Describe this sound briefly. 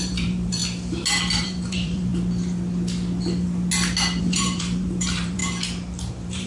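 Metal spoons ticking and scraping against white disposable bowls as two people eat: a dozen or so light clicks scattered through.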